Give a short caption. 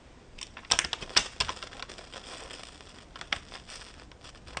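Parchment paper crinkling and cookies being handled, with sharp clicks.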